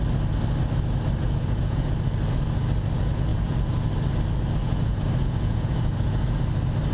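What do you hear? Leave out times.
Ford Tri-Motor's three radial engines droning steadily in flight, heard from inside the cockpit.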